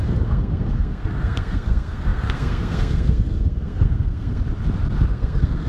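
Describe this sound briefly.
Wind rushing and buffeting over the microphone of a skateboarder riding fast downhill: a steady low rumble.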